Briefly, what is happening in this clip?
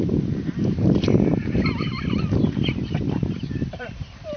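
A wooden paddle churning and splashing in shallow pond water as a small boat is rowed.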